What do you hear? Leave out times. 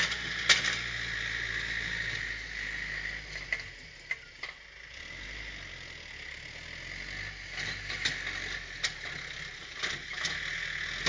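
John Deere compact tractor with a front-end loader running at work, its engine note swelling and easing off several times as it moves and works the loader, with a few sharp knocks.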